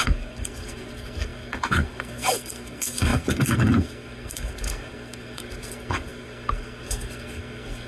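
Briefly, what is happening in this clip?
Scattered handling noises: small clicks, taps and rustling as painter's tape is pressed onto a blue training pistol and small plastic and metal parts are set down on a cutting mat.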